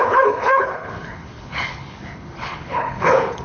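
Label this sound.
dog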